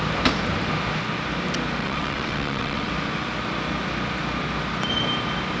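Steady rumble of fire apparatus engines running, with a sharp click about half a second in.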